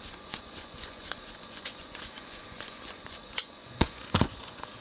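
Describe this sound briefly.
Screwdriver undoing the small screws that hold an amplifier chip to a metal heatsink: a run of light metallic clicks and ticks.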